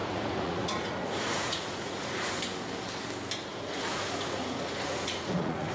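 Chicken pieces bubbling and sizzling in a thin pepper gravy in a metal kadai, the gravy at the boil to cook the chicken through. A spatula stirs the pan, scraping and knocking against the metal with a few sharp clicks.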